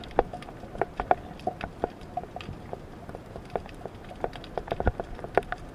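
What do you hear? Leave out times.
Underwater sound picked up by a camera in its waterproof housing: scattered sharp clicks and crackles over a steady faint hum.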